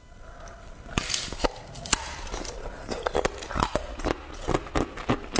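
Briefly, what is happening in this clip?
Hard clear ice being bitten and chewed close to the microphone.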